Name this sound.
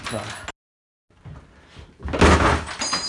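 hammer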